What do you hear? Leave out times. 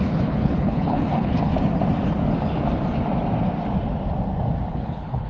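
Road traffic.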